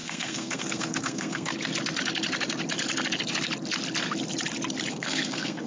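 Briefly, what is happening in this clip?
Water dripping and trickling off a wet steel chain, with the chain's links clinking as it is handled, over a steady low hum.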